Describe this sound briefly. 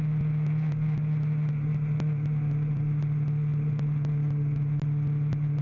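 Legends race car's four-cylinder Yamaha motorcycle engine running hard at a steady high pitch, heard onboard with wind noise and crackle over the microphone.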